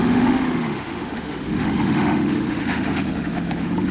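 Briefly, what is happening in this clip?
Mercedes-Benz G-Class engine working at low speed as it crawls up a rocky slope, its pitch rising and falling, with stones crunching and clicking under the tyres.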